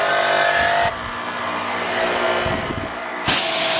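Sun Joe SPX 9004 electric pressure washer running with a steady whine from its motor and pump. About three and a half seconds in, a loud hiss of water spraying from the wand nozzle starts.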